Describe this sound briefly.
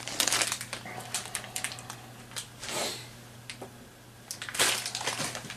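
Rustling and crinkling from things being handled, in several short bouts.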